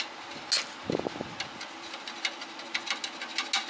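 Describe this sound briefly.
Electric arc welding on a steel frame.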